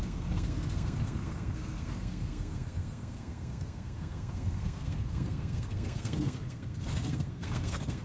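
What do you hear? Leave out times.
Heard from inside the cabin, a Plaxton Beaver 2 minibus's diesel engine drones steadily as it drives along, its pitch rising and falling with speed. A few sharp knocks from the bodywork come through at intervals.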